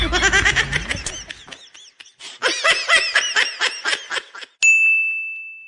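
Laughter in two bouts of rhythmic ha-ha syllables, then a single bright ding that rings on one steady pitch and fades away.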